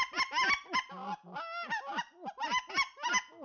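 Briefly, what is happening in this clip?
Power Calls Ion short-barrel goose call (acrylic blend, Mylar reed) blown in a running sequence of short honks and clucks, each note breaking from low to high, varied from small cackler-like to big honker-like tones by opening and closing the cupped hand.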